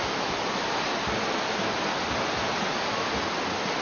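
Steady rush of falling water from a waterfall, an even noise that does not change.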